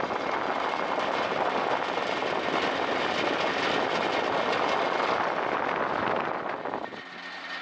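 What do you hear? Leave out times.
Panasonic FV-40AFU 16-inch industrial exhaust fan running, its motor giving a steady hum under the rush of air through its open shutter louvres.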